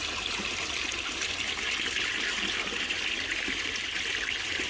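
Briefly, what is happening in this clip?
Steady stream of water gushing from a pipe and splashing into a large metal pot.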